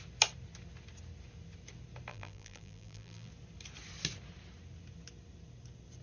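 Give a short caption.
Scattered sharp plastic clicks and short scrapes as grommets are pressed and worked into a Head Radical tennis racket frame with an awl.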